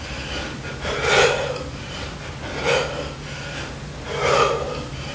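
A man's hard breathing from exertion during sit-ups: three faint, breathy exhalations about a second and a half apart, one with each rep.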